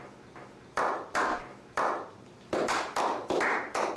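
A slow clap: single hand claps about a second apart, each ringing out in an echo, quickening in the last second or so into faster clapping by several people.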